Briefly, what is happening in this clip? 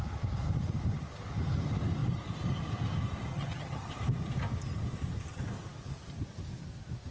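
A tram running on curved track.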